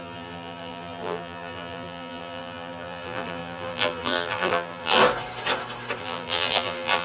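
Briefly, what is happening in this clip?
Steady electrical mains hum with a few higher tones above it. Over it come scattered clicks and knocks.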